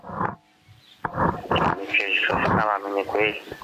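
Speech only: a voice on a phone call, its phone held up beside a microphone, talking in short phrases after a pause of under a second near the start.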